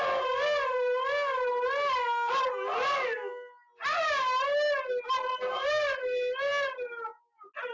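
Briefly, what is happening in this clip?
Two Siberian Huskies howling together in long, wavering howls.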